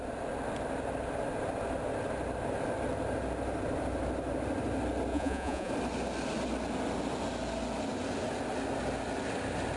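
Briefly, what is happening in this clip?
VR Class Dv12 diesel-hydraulic locomotive passing at full throttle.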